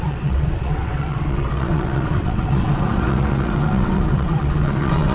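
Low, steady rumble of a motor vehicle's engine running close by, with a higher drone building in near the end.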